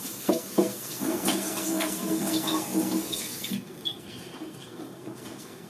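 Water running from a tap for about four seconds, then shut off abruptly, with two sharp knocks about half a second in.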